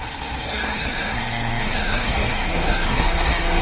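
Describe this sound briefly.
Go-kart engine heard from on board while lapping a track. Its pitch rises and falls with each acceleration and lift-off.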